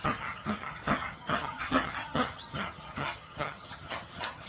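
Small dogs giving short, repeated whining cries, about two a second.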